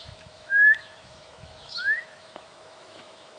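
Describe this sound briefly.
Birds calling.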